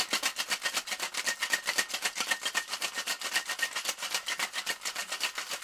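Ice rattling inside a two-piece Boston cocktail shaker being shaken hard, a fast, even rhythm of knocks that runs without a break. The cocktail inside is a cream-based drink being chilled and mixed.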